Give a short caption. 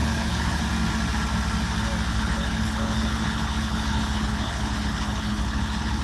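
Massey Ferguson 385 tractor's diesel engine running steadily under load, driving a PTO-powered straw chopper whose rotor and blower add a steady rushing whir as chopped wheat straw is blown into the trolley.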